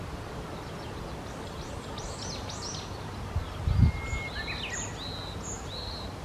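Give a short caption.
Small songbirds calling in several short bursts of quick, very high chirps over a steady faint outdoor hiss.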